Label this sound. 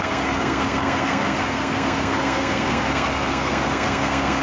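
wood crusher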